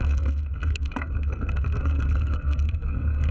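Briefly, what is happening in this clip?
Wind rumbling on the microphone of a bike-mounted action camera as a mountain bike rides across grass, with scattered knocks and rattles from the bike over bumps.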